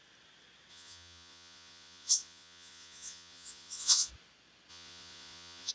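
Computer keyboard being typed on in slow, scattered keystrokes. The sharp key clicks come a few at a time, with a small cluster about four seconds in.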